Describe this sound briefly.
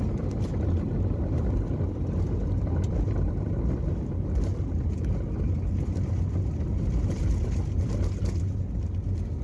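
Airbus A320-family airliner's jet engines at takeoff thrust, heard from inside the cabin over the wing: a loud, steady rumble and rush through the takeoff roll and the climb after liftoff.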